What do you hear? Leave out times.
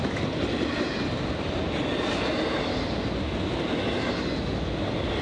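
Freight train of autorack cars rolling past at close range: a steady loud rumble of steel wheels on rail, with regular clickety-clack as the wheels pass over rail joints.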